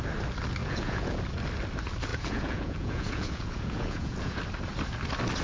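Wind buffeting the microphone on a mountain bike riding a wet, snowy trail, a steady low rumble over tyre noise, with frequent small knocks and rattles from the bike over rough ground.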